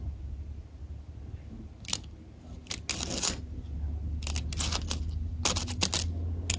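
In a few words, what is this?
coins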